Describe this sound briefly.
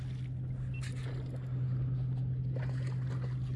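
Boat engine running steadily, with water splashing against the hull.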